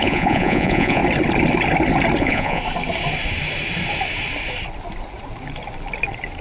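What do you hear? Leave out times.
Scuba diver breathing through a regulator underwater: bubbling rushes of exhaled bubbles alternating with the hiss of each inhalation, over three slow breaths.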